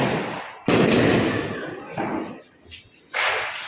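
Firecrackers going off, about four bangs with the loudest about a second in, each echoing and trailing off over a second or so.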